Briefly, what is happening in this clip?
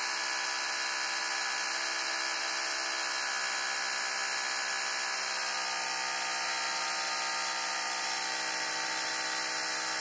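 Corded electric hammer drill running steadily as it drills into a ceramic-tiled bathroom wall, boring fixing holes for the WC and flush tank.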